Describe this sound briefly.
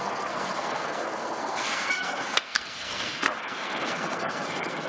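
Skateboard wheels rolling on a concrete floor.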